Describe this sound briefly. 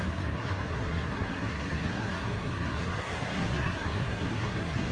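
Intermodal freight train of double-stack container well cars rolling past close by.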